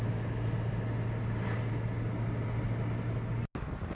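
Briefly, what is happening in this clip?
Sound of a car driving, heard from inside.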